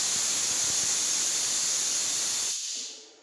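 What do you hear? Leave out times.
Vertical fog machine blasting a jet of fog straight up, a loud steady hiss.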